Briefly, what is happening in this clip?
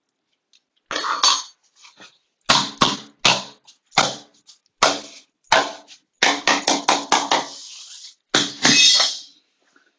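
Steel pry bar scraping and prying along the floor edge at the baseboard.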